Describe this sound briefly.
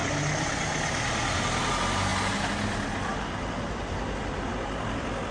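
Cars driving past along a street, their engines rising and falling in pitch as they go by.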